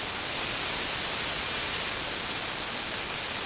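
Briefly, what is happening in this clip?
Loud, steady TV static: an even white-noise hiss that starts abruptly.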